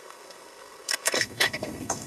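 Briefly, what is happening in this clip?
Mostly near silence with a few faint, sharp clicks and taps from handling a small plastic-and-metal model locomotive as it is unhooked and set back onto the track.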